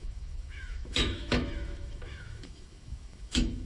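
Click-type torque wrench tightening the axle retaining nuts to 50 ft-lb: three sharp metallic clicks, about a second in, again shortly after, and near the end.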